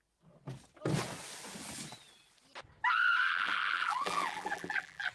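A large load of water dumped from a bucket hits and splashes down about a second in. From about three seconds in, a young woman lets out a loud, held scream as ice water is poured over her, breaking into short shrieks.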